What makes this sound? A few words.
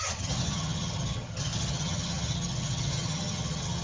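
lawn tractor engine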